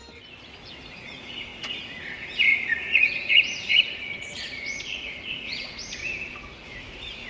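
Countryside ambience of small birds chirping and twittering, many short calls overlapping, busiest from about two to four seconds in.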